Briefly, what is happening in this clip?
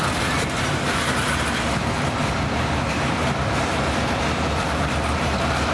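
EMD GP38-2 diesel-electric locomotive running steadily as it passes close by, its 16-cylinder two-stroke diesel shoving a long freight train, with rolling noise from the wheels on the rails.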